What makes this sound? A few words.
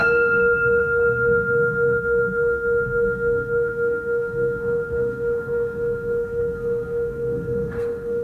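singing bowl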